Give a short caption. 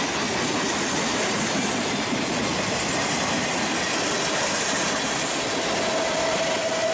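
Freight train's covered hopper cars rolling past close by: a steady rumble and clatter of steel wheels over the rails.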